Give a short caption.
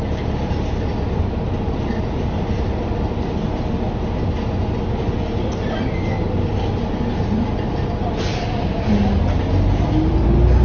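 Cabin noise inside a New Flyer Xcelsior XN40 natural-gas city bus on the move: a steady engine and road rumble with a few held tones and light rattles.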